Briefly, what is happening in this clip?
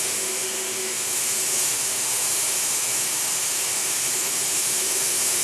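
High-speed milling spindle running steadily with a steady whine over a loud hiss, its cutter routing through the composite skin of a glider fuselage.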